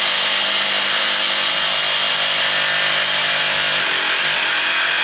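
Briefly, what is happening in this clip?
Cordless jigsaw cutting a board.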